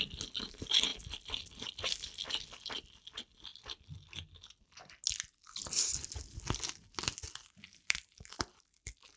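Crunching and chewing of sauce-coated fried chicken, irregular crisp crackles of the fried coating. A fresh bite comes about five and a half seconds in.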